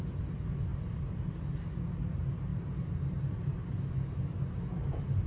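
Steady low rumble inside a moving NJ Transit Comet II/IV commuter coach, its wheels running on the rails.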